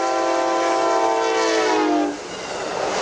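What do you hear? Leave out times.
Union Pacific freight locomotive's air horn sounding two long blasts as a chord of several tones.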